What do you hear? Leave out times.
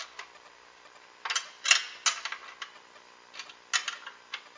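Wrench clicking and clinking on the take-up plate nuts of a hinged steel belt conveyor as they are tightened to lock in the belt tension.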